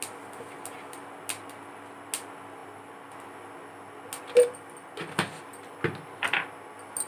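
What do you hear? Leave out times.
Light clinks and knocks of kitchen containers and utensils being handled beside the pan, a dozen or so scattered through.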